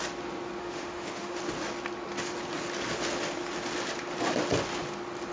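A cat playing against a fabric cat tunnel on a tiled floor: soft rustling and scratching of paws and claws, with two soft thumps about four and a half seconds in, over a faint steady hum.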